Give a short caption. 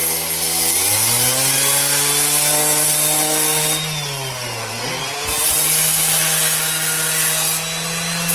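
Electric sander with a 60-grit pad grinding against concrete: a rasping hiss over the motor's steady hum.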